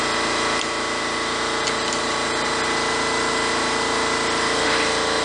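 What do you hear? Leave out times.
A few light metal clinks of tools being handled.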